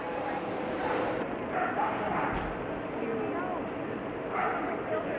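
A few short dog barks and yips over a background murmur of people talking.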